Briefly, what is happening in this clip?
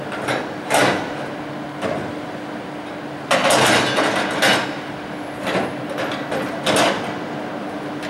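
Tools and equipment being handled and loaded into the steel bed of a tipper truck: a few separate knocks and clanks.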